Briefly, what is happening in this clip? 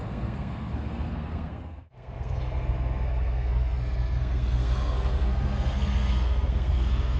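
Steady low motor drone under a broad rushing outdoor noise.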